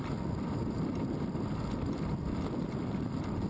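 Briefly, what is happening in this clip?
Wind buffeting the microphone of a handlebar-mounted GoPro on a moving bicycle, mixed with tyre and road rumble.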